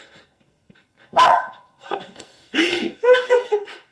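Domestic dog barking: one loud, sharp bark about a second in, then several more barks in quick succession.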